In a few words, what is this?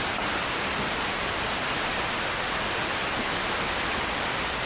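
hiss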